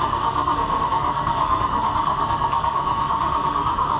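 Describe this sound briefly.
Starter motor cranking a cold diesel tractor engine with a steady whine and a fast, even pulse from the compression strokes. The engine does not fire; the block heater was not plugged in.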